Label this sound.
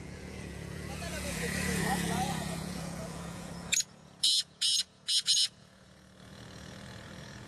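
black francolin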